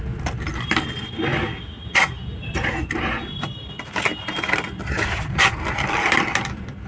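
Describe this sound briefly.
Small plastic toy cars being pushed and rolled by hand across a wooden tabletop: short rasping whirs of the wheels and toy motors, with many sharp plastic clicks and knocks as the cars are handled and set down.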